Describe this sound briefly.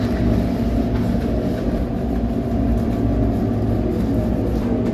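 Pull-down hand sprayer spraying water onto a small dog in a stainless steel grooming tub.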